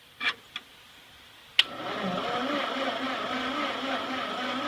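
Two light clicks, then a sharp clack about one and a half seconds in as the Ford 8N's starter engages and cranks the engine with a steady whine that wavers in a regular rhythm. The cranking is held back by a weak battery whose voltage drops too much under the starter's load.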